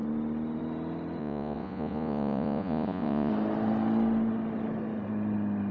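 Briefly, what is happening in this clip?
Motorcycle engine running on the road.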